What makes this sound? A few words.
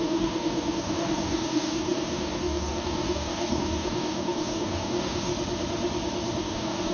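machine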